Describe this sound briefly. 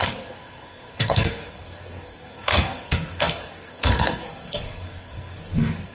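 Computer keyboard typing: a dozen or so separate key presses in small, uneven groups with short pauses between them.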